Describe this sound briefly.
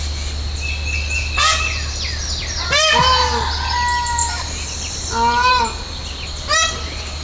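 A peacock giving loud calls again and again, mixed with roosters crowing and wild songbirds chirping and trilling, over a steady high-pitched drone.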